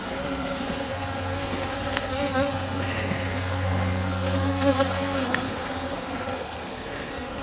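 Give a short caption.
Honey bees buzzing around an opened hive, a steady hum.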